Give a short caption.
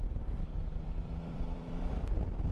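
Yamaha Tracer 9 GT's 890 cc three-cylinder engine running at road speed under heavy wind buffeting on the microphone.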